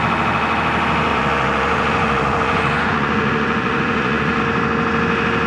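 Hyundai R215L excavator's diesel engine running steadily under hydraulic load, a function held at the end of its stroke over the main relief valve, which is opening at about 200 bar instead of the normal 300. A steady tone in the sound stops about two and a half seconds in.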